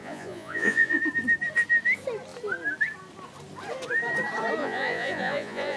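Whistling: two long, steady high notes, one about half a second in and one about three and a half seconds in, with a short rising note between them.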